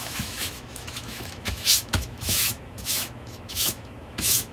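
Hands brushing and smoothing over a rolled diamond painting canvas to flatten it: a series of short rubbing swishes, the loudest ones coming in the second half.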